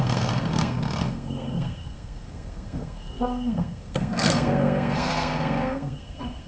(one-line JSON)
{"title": "Mladinska, Maribor, Slovenia - late night creaky lullaby for cricket/11/part 2", "date": "2012-08-19 00:08:00", "description": "cricket outside, exercising creaking with wooden doors inside", "latitude": "46.56", "longitude": "15.65", "altitude": "285", "timezone": "Europe/Ljubljana"}